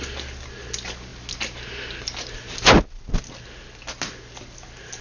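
A single sharp knock about three seconds in, the loudest thing here, followed by a smaller one half a second later, over a faint low hum and small soft clicks.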